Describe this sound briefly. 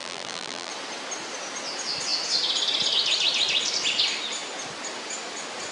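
Young great spotted woodpecker begging from inside the nest hole: a rapid, continuous chatter of high calls.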